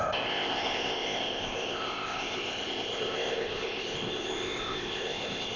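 Steady crowd noise from the stadium stands during play, an even murmur with no single event standing out.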